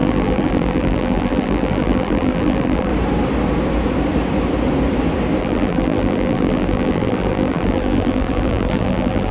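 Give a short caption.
Steady rumble and hum inside a car of the Aria Express tram, a cable-hauled people mover, heard from within the cabin.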